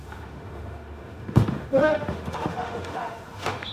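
A football struck hard, one sharp thump about one and a half seconds in, then players shouting and a second knock near the end. A referee's whistle starts right at the end, blown for a foul.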